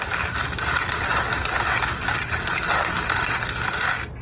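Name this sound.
pepper mill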